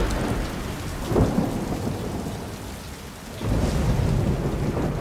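Rain pouring down with rumbling thunder. The thunder dips after about three seconds and swells up again about half a second later.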